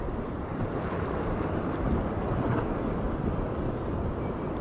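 Steady wind buffeting the microphone over the wash of sea surf: an even rushing noise without a break.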